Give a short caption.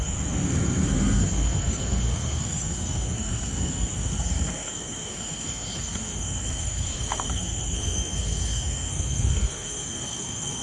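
Insects droning steadily in several high, unchanging pitches, with a low rumble underneath and a few faint clicks.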